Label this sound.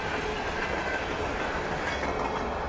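freight train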